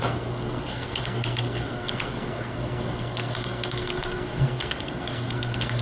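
Computer keyboard typing: scattered keystrokes in short, irregular bursts over a steady low hum.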